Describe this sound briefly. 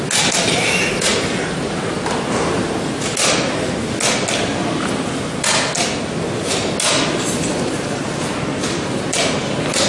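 Wooden chess pieces knocked down on a wooden board and chess clock buttons slapped in fast blitz play.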